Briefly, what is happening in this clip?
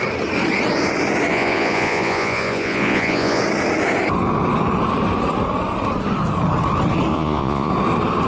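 Propane roofing torch (Lincoln Electric Inferno) burning steadily, a loud even rush of flame noise, as it heat-shrinks a plastic boat cover.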